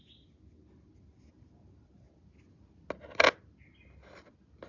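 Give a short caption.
Fingers handling bimetallic 10-baht coins on a tabletop: soft rubbing and scraping with a few sharp clicks of coin on coin or surface.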